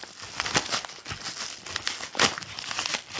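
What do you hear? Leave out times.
A white mailing envelope being opened and handled: continuous irregular crinkling and crackling of the packaging, with some tearing.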